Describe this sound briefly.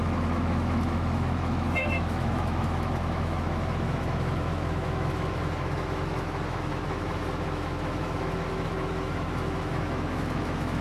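Ford C-Series garbage truck engine idling steadily, heard from inside the cab as a constant low hum with no revving.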